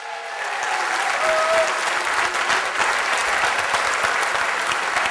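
A large audience applauding, the clapping building about half a second in and easing off toward the end.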